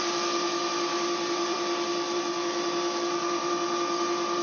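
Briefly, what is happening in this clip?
Atlas Copco ZR 110 FF two-stage oil-free screw air compressor running: a steady hiss with a few steady tones.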